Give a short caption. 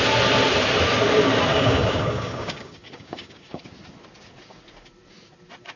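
Table saw running.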